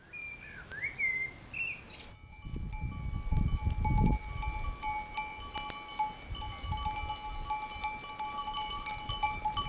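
Bells ringing: several steady ringing pitches with many small high clinks, starting about two and a half seconds in, after a short wavering high-pitched call.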